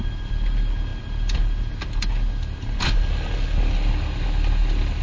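The twin piston engines of a Piper PA-44 Seminole, two four-cylinder Lycomings, running with a steady low drone heard inside the cockpit. A few short sharp clicks sound over it, the loudest about three seconds in.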